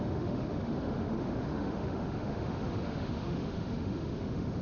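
Ocean surf washing steadily on a beach, with wind on the microphone.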